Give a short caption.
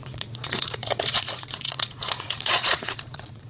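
Plastic-foil Topps trading-card pack wrapper crinkling in the hands as it is torn open, in irregular crackles.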